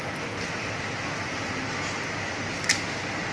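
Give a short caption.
Steady background machine hum.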